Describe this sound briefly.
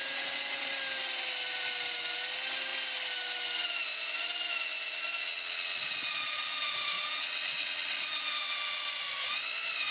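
Corded electric drill running under load as a twist bit bores a hole down through a wooden board. Its motor whine holds steady and sags slightly in pitch.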